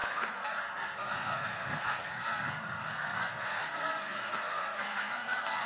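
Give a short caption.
A huge flock of geese calling as it flies over, a dense, unbroken chorus of many overlapping honks.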